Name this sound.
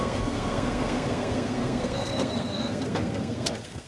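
car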